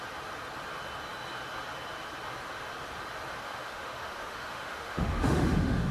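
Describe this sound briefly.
A steady rushing noise slowly grows louder.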